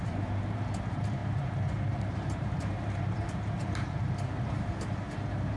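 Pork cooking in a creamy sauce in a frying pan, with scattered pops and crackles from the pan over a steady low rumble.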